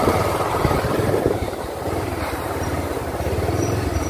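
Motorcycle engine running steadily while riding, its low engine note under an even hiss of road and wind noise.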